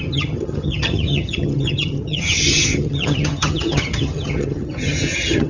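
Birds chirping over and over in short, quick falling notes, with two brief rushes of wing flapping, one about two seconds in and one near the end.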